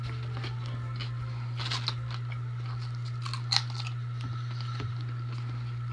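A person chewing a mouthful of hamburger, with a crunch about one and a half seconds in and a loud wet smack of a licked finger about three and a half seconds in, over a steady low hum.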